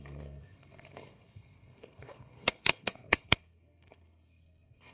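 Sharp plastic clicks and knocks from a toy excavator being handled: one click at the start, then a quick run of five clicks about three seconds in.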